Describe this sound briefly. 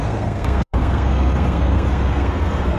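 Steady low rumble of passing road traffic.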